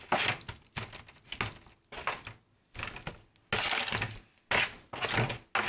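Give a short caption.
Hands massaging a wet seasoning marinade into ribs in a disposable aluminium foil pan.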